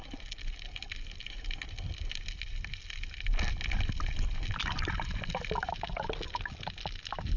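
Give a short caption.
Muffled underwater water noise and bubbling picked up through an underwater camera housing, changing abruptly where clips are spliced, with a few sharp clicks.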